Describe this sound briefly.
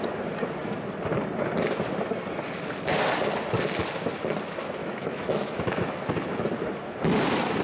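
Fireworks going off all over a city at once: a continuous crackle and popping of many rockets and firecrackers.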